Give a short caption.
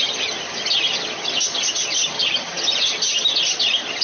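A flock of budgerigars chattering continuously, a dense overlapping mix of high chirps, warbles and squeaks with no pause.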